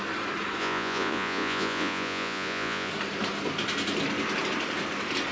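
Hornby OO gauge model A4 locomotives running round the layout's track: a steady whirr of the small motors and wheels on the rails, with light clicks coming through near the end.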